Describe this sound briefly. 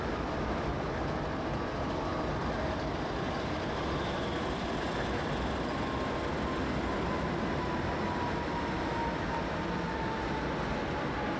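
Norfolk Southern diesel freight locomotives passing close by at slow speed, engines running steadily over the rumble of the wheels on the rails.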